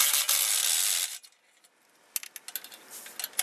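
Yellow-and-black power tool driving an E12 socket on a long extension to undo an exhaust-flange bolt. It runs loud for about a second and a half, then stops. Scattered metallic clicks follow near the end.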